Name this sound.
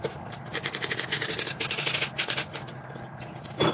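grater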